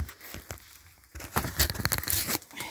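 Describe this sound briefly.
Irregular crunching, rustling and knocking of footsteps and handling in dry leaves, litter and broken debris, in uneven clusters with a few sharper knocks.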